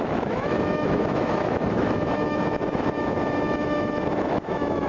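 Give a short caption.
Heavy wind rushing over the microphone of an EasyStar RC plane in flight.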